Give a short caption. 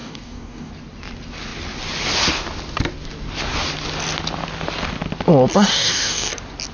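Scattered rustling and light knocks of an angler handling his rod and tackle in a gusty outdoor breeze.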